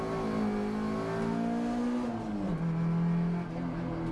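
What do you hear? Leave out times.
Hyundai Getz rally car's engine heard from inside the cabin, running hard under load.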